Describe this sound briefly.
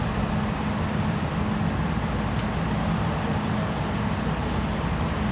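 Idling fire rescue truck engine.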